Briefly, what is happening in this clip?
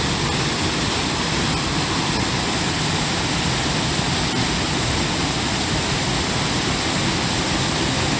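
Steady rush of a mountain waterfall, Urlătoarea, pouring down a rock face into a shallow pool.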